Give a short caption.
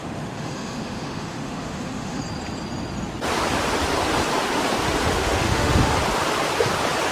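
A river rushing over rocks in rapids.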